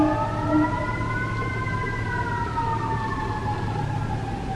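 Siren wailing outside, its pitch slowly rising and then falling.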